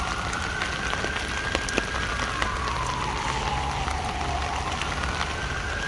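Rain drumming on an umbrella, with sharp taps of single drops, under a siren wailing slowly up and down about twice.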